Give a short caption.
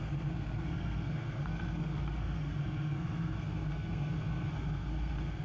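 Piper Pawnee PA-25-235's six-cylinder Lycoming engine and propeller droning steadily, heard from inside the cockpit while the plane tows a glider. The pitch and loudness hold constant throughout.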